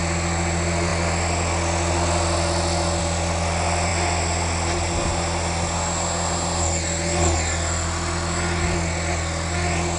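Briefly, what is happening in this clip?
Electric Rave 450 RC helicopter hovering: a steady low buzz from the rotor blades, with a high motor-and-gear whine that rises and falls a little as the throttle and position change.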